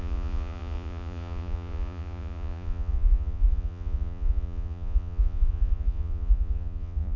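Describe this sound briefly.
Mahindra Thar SUV driving through floodwater.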